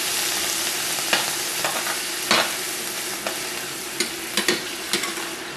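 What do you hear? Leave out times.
Chicken intestines hitting hot oil and garlic in a stainless steel pan.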